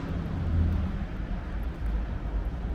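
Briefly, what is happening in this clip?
Road traffic on a city street.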